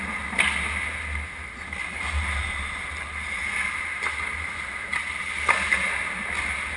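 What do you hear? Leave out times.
Ice hockey on an indoor rink: skate blades scraping and gliding on the ice.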